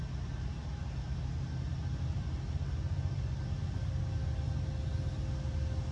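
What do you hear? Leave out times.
A low, steady rumble that slowly grows louder.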